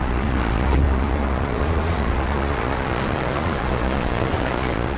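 Steady outdoor background noise with a low rumble, and a single knock about a second in.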